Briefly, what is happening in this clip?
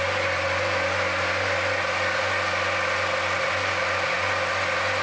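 2009 Suzuki GSX-R 600 inline-four engine idling steadily through its aftermarket exhaust.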